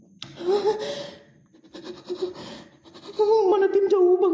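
A person's wordless voice: a short vocal sound about half a second in, then a long held, wavering tone from about three and a half seconds in, like humming or singing without words.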